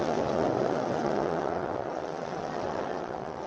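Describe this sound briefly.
Jet noise from a formation of Aermacchi MB-339 jets, each with a single turbojet, flying overhead.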